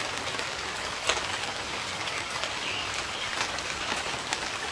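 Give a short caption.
Steady rain falling on dense foliage, with louder single drops now and then.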